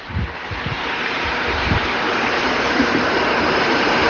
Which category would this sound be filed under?
Sound effects > Vehicles